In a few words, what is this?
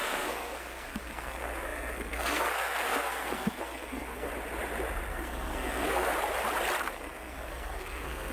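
ocean waves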